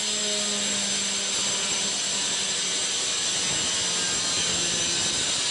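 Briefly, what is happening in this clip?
Handheld electric tile cutter running at high speed, its blade grinding through a large ceramic wall tile with a steady high whine.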